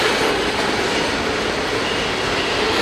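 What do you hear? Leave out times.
A train passing close by on the main line.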